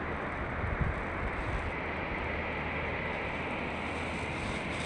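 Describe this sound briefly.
Steady wash of ocean surf breaking on a sandy beach, mixed with wind rumbling on the microphone.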